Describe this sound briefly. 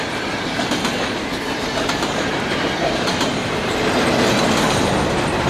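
Double-stack container freight train rolling past at close range: a steady rumble of steel wheels on rail with a running clickety-clack as wheelsets cross rail joints.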